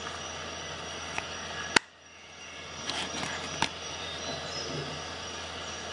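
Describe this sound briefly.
Scattered sharp clicks and knocks of plastic screwdriver-bit cases being handled and set down, over a steady background hiss.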